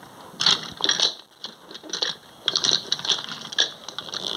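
Light plastic clicks and rattles of a TrackMaster push-along toy engine and its truck being handled while their hook couplings are fitted together, with a handful of sharper clicks at irregular intervals.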